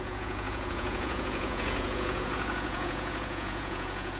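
An engine idling steadily, giving a low, even hum.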